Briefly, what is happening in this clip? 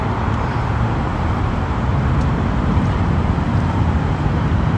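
Steady low rumble of road vehicle noise, with no distinct events.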